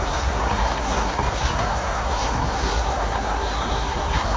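Steady outdoor noise with a low rumble, and a series of faint short high chirps in the first three seconds.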